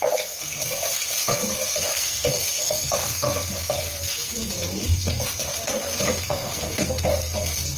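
Chopped garlic spooned into hot cooking oil in a steel pot, sizzling steadily, with the spoon clinking against the plate and pot.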